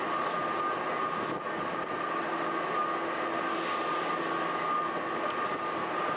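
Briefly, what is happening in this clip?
Alstom 6000-series Metrorail train standing at the platform with a steady electrical hum and whine from its onboard equipment.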